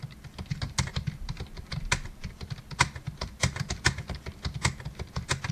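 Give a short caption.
Typing on a computer keyboard.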